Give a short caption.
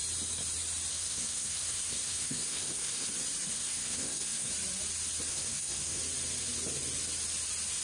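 A steady, high-pitched hiss, like a spray or jet of mist, with a faint low hum beneath it.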